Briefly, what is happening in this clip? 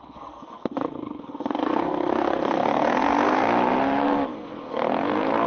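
1985 Honda XR350R's single-cylinder four-stroke engine through a loud exhaust, ridden along at a steady pace.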